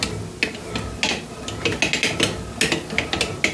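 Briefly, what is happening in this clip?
Composite slow-pitch softball bat (Miken Freak Primo Supermax) rolled back and forth by hand through a steel bat-rolling press, giving runs of sharp clicks and ticks.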